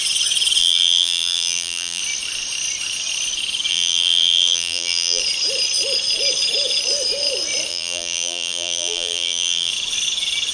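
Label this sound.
insects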